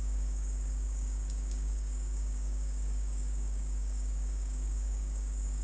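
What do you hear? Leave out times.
Steady electrical hum with a constant high-pitched whine, the recording's background noise, with a few faint clicks.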